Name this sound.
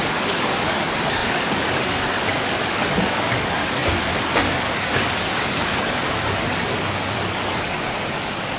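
water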